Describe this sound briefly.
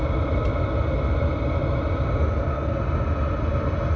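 Chinese-made parked diesel heater running shortly after start-up, heard at its exhaust outlet under the van: a steady rumble of burner and combustion fan with a faint steady whine over it, while it smokes as unburnt diesel burns off before it gets hot.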